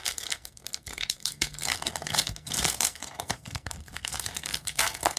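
Foil wrapper of a Yu-Gi-Oh! Lightning Overdrive booster pack being torn open and crinkled by hand: a dense, irregular run of sharp crackles and tearing.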